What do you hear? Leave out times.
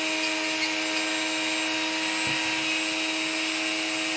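Hand-held electric rotary tool running steadily, spinning a lock pin in its collet while wafers are cut off the pin.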